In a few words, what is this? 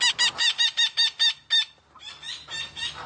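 parakeet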